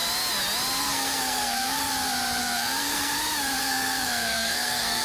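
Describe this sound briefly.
FPV racing quadcopter's brushless motors and propellers whining loudly. The pitch wanders up and down with the throttle over a steady hiss of prop wash.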